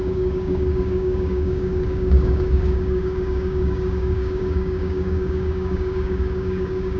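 Cabin ride noise of a Yurikamome rubber-tyred automated guideway train under way: a steady low rumble with a constant hum. Two brief bumps come about two and two and a half seconds in.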